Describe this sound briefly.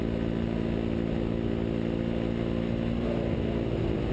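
2012 Can-Am Renegade 1000's Rotax V-twin engine running hard at high revs.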